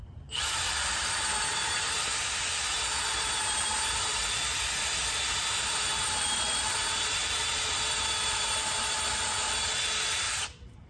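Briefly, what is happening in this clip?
Cordless drill boring a mounting hole into the house wall.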